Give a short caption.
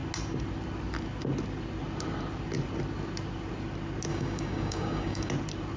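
Hook pick and tension wrench working the pin stacks of a Lockwood 334 padlock: sharp, small metallic clicks at irregular intervals, about nine in all.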